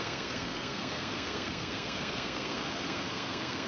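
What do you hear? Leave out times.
Steady rush of a large waterfall and the whitewater river feeding it, heard close up, with wind buffeting the microphone.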